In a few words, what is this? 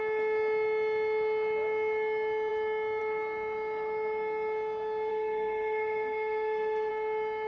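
siren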